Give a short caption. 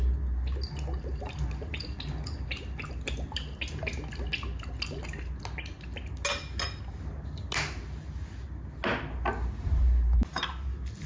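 A metal spoon clinking against a ceramic bowl while soy sauce is mixed into chopped greens.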